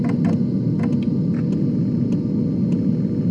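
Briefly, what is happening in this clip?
Floppy disk drive running: a steady low motor hum under irregular ticking and clicking as the read/write head steps across the disk.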